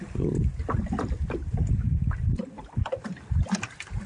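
Small open boat at sea: an uneven low rumble of wind and water against the hull, with scattered sharp knocks and clicks.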